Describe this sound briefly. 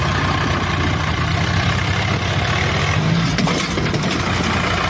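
Sonalika DI 750 III tractor's diesel engine running hard, hauling a loaded trailer through deep sand. The sound is steady and loud.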